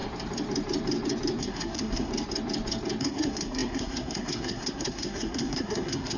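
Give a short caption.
Metal lathe running, facing off the welded cast-aluminium boiler of an espresso machine.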